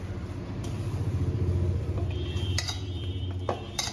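Hands kneading stiff dough in a stainless steel bowl: a few sharp knocks and clinks of hand and dough against the steel, over a low steady rumble that swells about one and a half seconds in.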